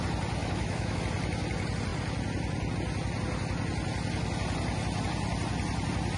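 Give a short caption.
Engine-driven peanut-shell grinding machine running steadily at full speed, grinding peanut shells, with a dense rushing noise over the engine's steady drone.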